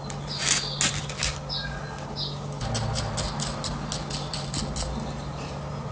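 Small metal parts being handled: a few clicks about half a second in, then a quick run of sharp metallic clicks, about five a second, for a couple of seconds, as a nut is worked along a threaded steel rod.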